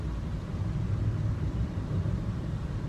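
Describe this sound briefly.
Steady low engine and road rumble heard inside a moving car's cabin.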